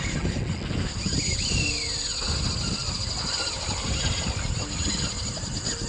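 Wind buffeting the microphone, an uneven gusty rumble, over water around a small boat, with a faint steady high hiss.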